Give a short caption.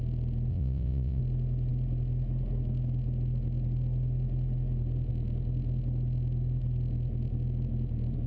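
Car engine idling steadily, a constant low hum with no revving, heard from inside a stripped race car's cabin.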